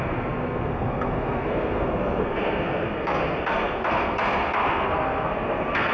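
Passenger train running, heard from inside the carriage as a steady rumble and hiss. A little after the middle come five sharp clicks about a third of a second apart, and the rush of noise grows brighter near the end.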